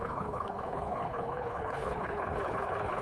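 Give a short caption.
Miniature RC dump truck running, its drive making a steady whine that wavers in pitch with the throttle.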